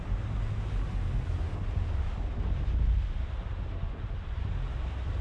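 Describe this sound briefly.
Whitewater rapids rushing and splashing around a canoe as it runs through standing waves, with heavy wind buffeting on the microphone.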